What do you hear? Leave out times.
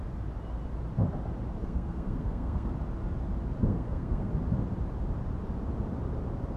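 Steady low rumble of wind on the camera microphone.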